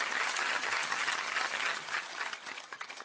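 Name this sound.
applause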